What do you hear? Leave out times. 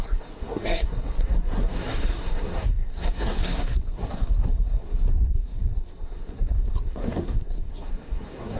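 Wind rumbling and buffeting on the microphone in gusts aboard a small open fishing boat, with short stretches of indistinct voices.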